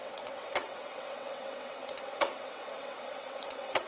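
Homemade pulse motor built from microwave oven parts, turning slowly on 6 volts on its first spin-up: its micro switch clicks as the glass-plate flywheel comes round. Each time it is a light click followed a quarter second later by a sharper one, repeating about every 1.7 seconds.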